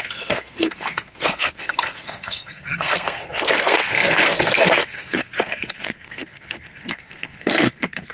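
Whelping mother dog panting, with irregular rustling and small clicks throughout.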